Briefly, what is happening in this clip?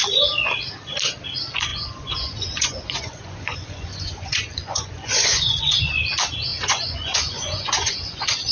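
A person eating rice with dal and fried potato by hand: chewing and smacking mouth sounds with many short sharp clicks.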